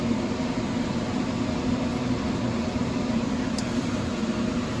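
Steady low machine hum with a hiss, unchanging throughout: background noise of the workspace.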